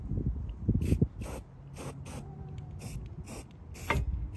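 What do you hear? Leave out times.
Aerosol spray can hissing in many short bursts.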